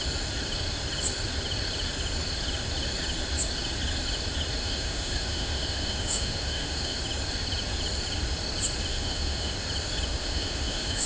hampi night sounds - night sounds
a bit off the path coming back from a cafe over looking the river at night - feb. 2008
karnatika, india, 19 February 2007